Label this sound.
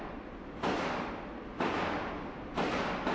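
gunshot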